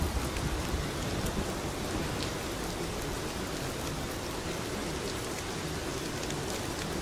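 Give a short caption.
Steady, dense rain falling, with fine pattering drops throughout.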